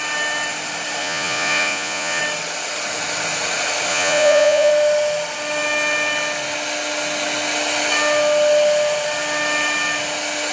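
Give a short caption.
CNC router spindle carving a floral relief into a wooden door-frame panel: a steady machine whine with the rasp of the bit cutting wood.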